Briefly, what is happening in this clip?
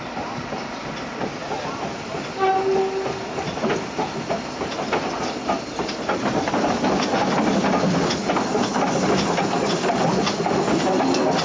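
Achenseebahn steam tank locomotive No. 1 "Theodor" moving slowly past close by. Its steam hisses and its wheels and rods clank, getting louder as it comes alongside.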